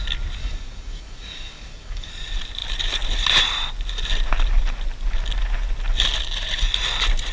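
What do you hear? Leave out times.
Utility knife cutting asphalt shingles along a roof valley.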